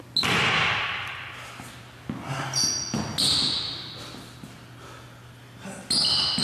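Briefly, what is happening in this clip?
A basketball bounced a few times on a hardwood gym floor, each bounce echoing through the hall, with sneakers squeaking on the hardwood.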